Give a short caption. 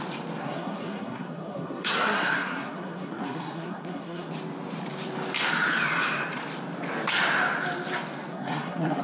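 Combat lightsaber duel: a steady electric hum with whooshing swings and frequent sharp clashes as the two blades strike each other, echoing off bare concrete walls.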